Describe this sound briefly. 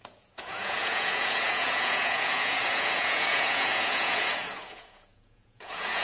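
Electric hand mixer beating Dream Whip powder and cold milk in a steel bowl.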